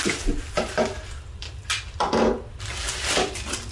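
Bubble wrap rustling and crinkling as a Funko Soda can is unwrapped by hand, then a sharp knock near the end as the can is set down on the wooden table.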